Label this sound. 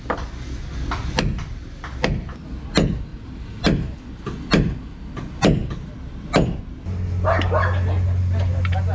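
hammer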